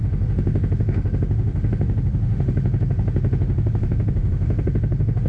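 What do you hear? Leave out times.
Albin Vega sailboat's auxiliary engine running steadily at a constant speed, a loud, even drone.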